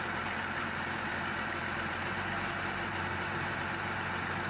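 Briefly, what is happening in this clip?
Caterpillar 3116 six-cylinder diesel engine in a 1994 Chevrolet Kodiak truck, idling steadily.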